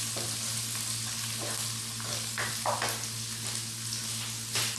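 Chopped garlic and onion sizzling steadily in olive oil in a wok, with a spatula scraping and tapping against the pan a few times. A steady low hum runs underneath.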